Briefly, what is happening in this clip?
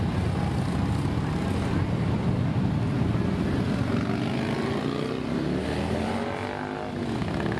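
A procession of cruiser motorcycles passing one after another, their engines running low and loud, the pitch rising and falling as individual bikes go by.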